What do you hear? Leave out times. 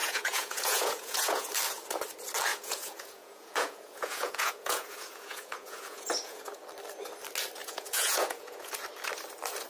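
Old painted canvas being ripped and cut away from its frame: a run of short, irregular rips and scrapes.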